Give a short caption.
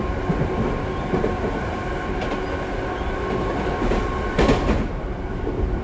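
Tobu 10030-series electric train with field-chopper control, heard from inside car MoHa 15663 while running: a heavy rumble with several steady motor and gear tones. A few sharper clacks from the wheels on the track come through.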